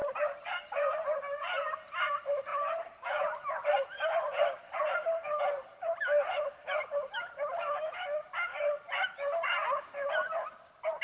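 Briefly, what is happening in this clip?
A pack of beagle hounds baying in full cry on a scent trail during a chase, many voices overlapping.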